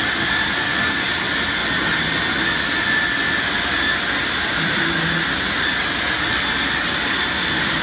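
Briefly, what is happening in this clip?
Biesse Rover 15 CNC machining center running.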